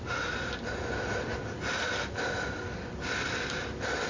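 A man breathing fast and heavily, in and out about twice a second.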